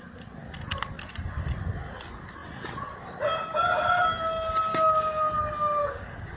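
A rooster crows once, a long, nearly level call lasting almost three seconds, beginning about three seconds in. Faint clicks come before it.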